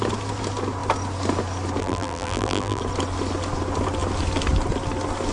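Aniioki A8 Pro Max e-bike under pedal assist on a grass trail: the electric hub motor gives a steady hum and a thin whine, with scattered clicks and rattles from the fat tyres and frame over the bumpy ground. There is a brief low rumble about four and a half seconds in.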